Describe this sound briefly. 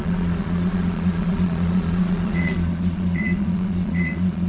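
A steady low machine hum.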